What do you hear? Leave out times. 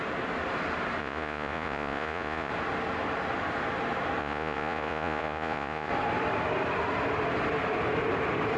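Seoul Subway Line 6 electric train pulling out of an underground station.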